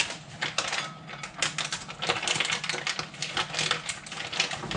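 Plastic food bag crinkling and crackling as hands work it open, a dense run of irregular crisp crackles.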